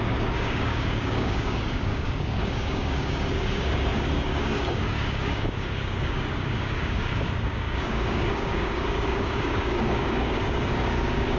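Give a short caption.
Honda Super Cub C125's air-cooled single-cylinder four-stroke engine and exhaust running steadily while riding, with wind noise on the microphone.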